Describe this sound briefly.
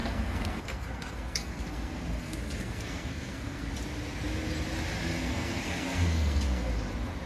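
Street traffic: cars driving past on the road around a square, a steady low engine and tyre rumble.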